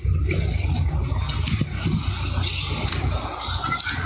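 Steady low rumble with a hiss over it, the open-air ambience picked up by the ceremony's microphones between speakers.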